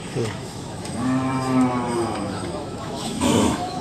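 A cow lows once, a long, low moo starting about a second in and lasting about a second and a half. A short noisy burst follows near the end.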